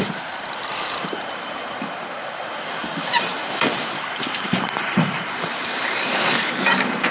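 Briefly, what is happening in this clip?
Small knocks and rattles of gear being handled in a boat over a faint steady hiss.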